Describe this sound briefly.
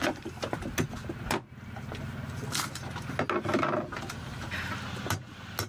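Machete chopping open a green coconut on a wooden cutting board: a series of sharp knocks.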